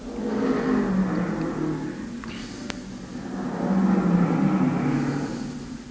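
Racing car engines passing by twice, each swelling up and fading away, on the soundtrack of archival pit-stop footage heard through a room's loudspeakers.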